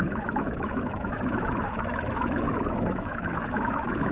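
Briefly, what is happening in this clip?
Bladed jigs being retrieved underwater, their vibrating blades and the water heard through an underwater microphone as a steady, dense noise.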